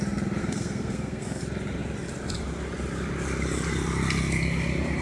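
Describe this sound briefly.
Motorcycle engine running steadily close by.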